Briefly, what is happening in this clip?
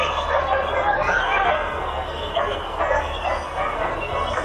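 Many boarding-kennel dogs barking and yipping over one another without a break, a continuous chorus of overlapping barks. This is the incessant kennel barking being complained about.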